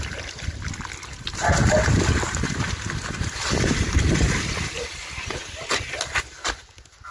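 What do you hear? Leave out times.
Bicycle tyres rolling through wet slush and mud, splashing and squelching in uneven surges.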